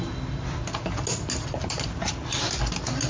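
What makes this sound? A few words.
dog claws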